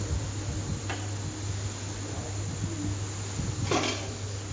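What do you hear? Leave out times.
Pneumatic tyre-changing machine working a low-profile tyre onto an alloy wheel: repeated bursts of compressed-air hissing and a few sharp knocks over a steady low electric hum.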